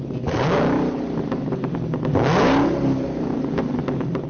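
A car engine revving hard three times, its pitch sweeping up with each rev, with a quick run of sharp ticks between the first two revs.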